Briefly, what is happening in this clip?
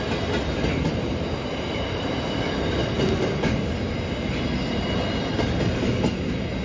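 Freight train wagons rolling past at speed: a steady rumble of steel wheels on rail, with scattered clicks as the wheels cross rail joints.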